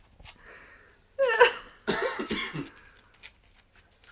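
A cough: two short, harsh bursts about half a second apart, a little over a second in.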